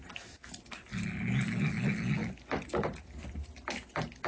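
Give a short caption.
A black kitten licking a liquid cat treat from a Ciao Churu squeeze tube, making quick wet smacking clicks.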